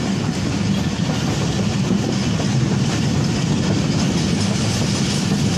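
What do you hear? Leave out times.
Passenger train running along the track, heard from aboard a coach: the steady, loud noise of the wheels on the rails.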